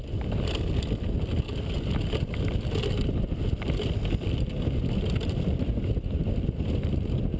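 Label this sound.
mountain bike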